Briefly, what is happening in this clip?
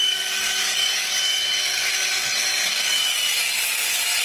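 Oscillating multi-tool cutting into a soft stone block.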